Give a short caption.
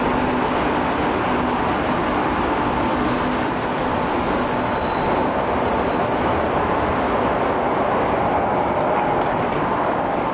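Metro train pulling into an underground station with a steady rumble.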